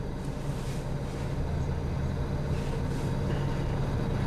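Low, steady motor-vehicle rumble with a hum, growing slowly louder.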